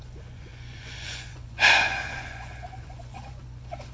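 A single breathy sigh about two seconds in, sudden and fading out over about a second; the rest is a low steady background hum.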